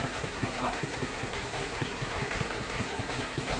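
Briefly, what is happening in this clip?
Engine of a small band sawmill running steadily at idle with a fast, even chugging, while the saw is not cutting.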